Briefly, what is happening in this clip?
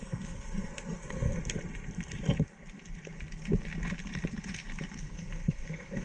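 Underwater sound through a diving camera: muffled water noise with scattered sharp clicks and crackles.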